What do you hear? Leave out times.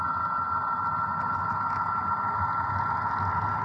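Model Santa Fe diesel locomotives rolling past. Their sound decoders play a running diesel engine over a steady whine and the rumble of wheels on the track.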